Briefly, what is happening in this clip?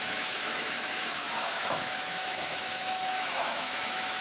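PUPPYOO WP521 corded stick vacuum running steadily on a suction test: a rush of air with a constant, even motor whine.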